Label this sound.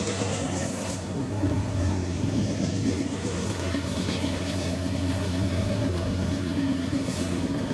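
freight train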